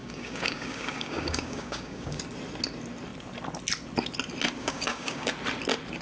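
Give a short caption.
A person chewing food close to the microphone, with many short, irregular crunching clicks and mouth sounds.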